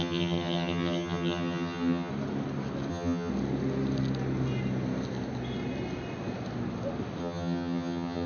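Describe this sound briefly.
Busy pedestrian-street ambience: passers-by talking and traffic running in the background.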